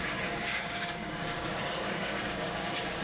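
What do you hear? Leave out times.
A steady engine drone at a constant pitch, with a rushing noise over it.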